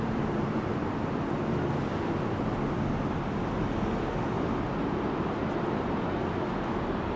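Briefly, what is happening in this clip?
Steady road traffic noise, a continuous wash of passing vehicles.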